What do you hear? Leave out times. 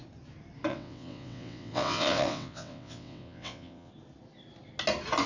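Steel ladle scooping boiled chickpeas out of a metal pan and tipping them into a glass bowl.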